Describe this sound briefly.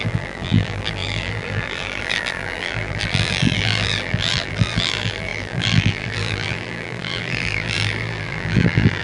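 Birds calling around a pond: short calls over and over, with a few low thumps.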